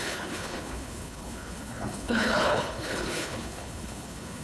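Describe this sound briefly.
A woman's heavy breathing while exercising hard.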